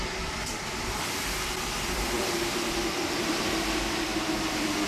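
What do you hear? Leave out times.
Rubber-tyred, driverless Paris Metro Line 1 train pulling into the station and slowing, its motor whine falling steadily in pitch as it decelerates.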